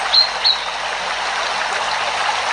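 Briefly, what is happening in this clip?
A steady rushing noise like a flowing stream, with short high bird chirps scattered through it, a few in quick clusters.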